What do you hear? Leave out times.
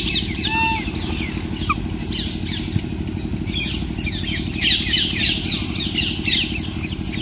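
Birds chirping in quick, dense runs that come and go in bursts, over a steady high hiss. A handful of short rising squeaky calls stand out now and then.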